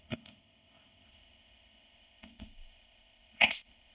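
A quiet room with a few soft clicks of a computer mouse and keyboard, coming in pairs, then a short, sharper noise near the end.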